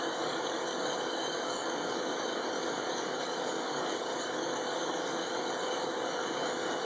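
Sawmill machinery running steadily with a constant mechanical din and a faint hum; no cut is being made.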